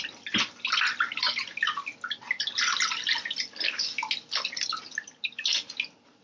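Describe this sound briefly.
Water sloshing and splashing in a sink as goalkeeper gloves are rubbed and squeezed by hand, in uneven swishes with drips.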